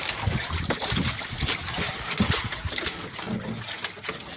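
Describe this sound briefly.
Sea water sloshing and splashing against the hull of a small fishing boat, with scattered short knocks.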